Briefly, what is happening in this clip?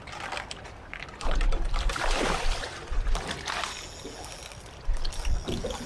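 Water splashing and sloshing around a small open boat, with scattered knocks and low rumbles of wind on the microphone.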